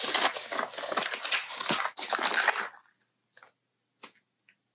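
Clear plastic zip bag crinkling and rustling as a hand rummages in it and pulls the contents out; it stops about three seconds in, followed by a few faint ticks.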